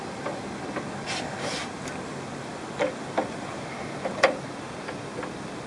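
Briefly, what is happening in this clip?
Control knob of a Coleman RoadTrip portable propane grill being turned and handled.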